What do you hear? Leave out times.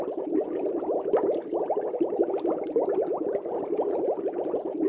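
Aquarium air bubbles streaming up through water: a steady, dense bubbling made of many small gurgles and pops.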